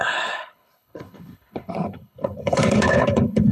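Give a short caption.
Irregular knocks and thunks of hands and a phone handling the plastic concealed cistern and steel mounting frame of a wall-hung WC.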